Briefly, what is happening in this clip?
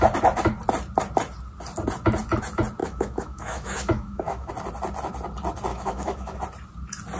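An orange plastic comb scratching over a mannequin head's scalp and through its hair, in runs of rapid, dense strokes.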